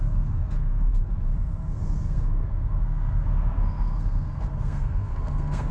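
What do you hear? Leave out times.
Car being driven: a steady low rumble of engine and road noise that holds an even level throughout.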